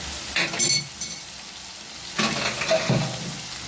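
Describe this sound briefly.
Pieces of liver and sliced hot green chilli peppers frying in oil in a pan, a steady sizzle, broken by a few sharp knocks and scrapes.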